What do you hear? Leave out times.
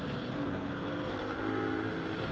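Motorcycle engine revving up and dropping back again and again as the rider accelerates and shifts gears, with a steady rush of wind on the helmet.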